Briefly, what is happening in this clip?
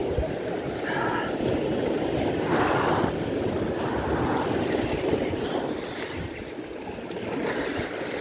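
Ocean surf washing and breaking against rocks, a steady rushing hiss that swells and eases with the waves.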